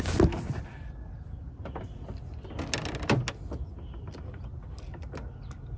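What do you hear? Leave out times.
Hose clamp pliers working the spring clamp on a coolant hose, making scattered metal clicks and scrapes.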